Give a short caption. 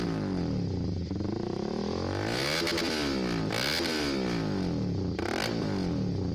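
Honda CBR150R's single-cylinder engine idling through an Akrapovic GP slip-on exhaust with a stainless header.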